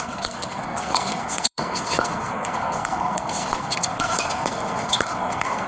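Pickleball rally: many sharp pops of paddles hitting a hollow plastic ball, coming at an uneven pace. The sound drops out for an instant a little under two seconds in.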